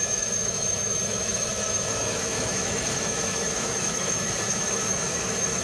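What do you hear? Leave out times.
Jet airliner engine noise, a steady deep rumble with a constant high-pitched whine on top that neither rises nor falls.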